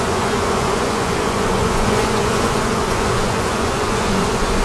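Steady buzzing hum of a honeybee colony on an opened hive's frames.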